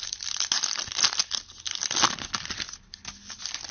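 Foil wrapper of a trading-card pack being torn open and crinkled by hand: a dense crackle for about the first three seconds, then a few lighter rustles.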